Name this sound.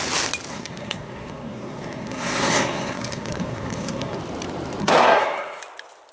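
revolver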